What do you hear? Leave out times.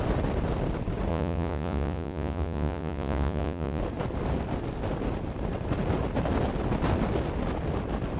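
Wind rushing over the microphone at the open window of a moving passenger train, over the steady running noise of the train on the track.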